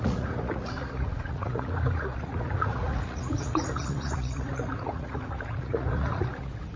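Water lapping and trickling against a kayak's hull, over a steady low rumble, with a few light ticks and knocks.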